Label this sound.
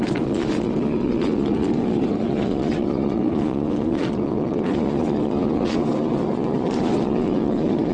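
RC sound module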